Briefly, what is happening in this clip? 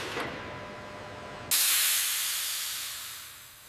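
Pressurised gas venting from a valve fitting.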